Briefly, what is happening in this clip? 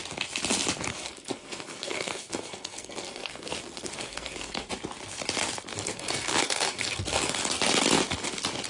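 Plastic and paper parcel wrapping crinkling and rustling as hands pick at it and pull it open.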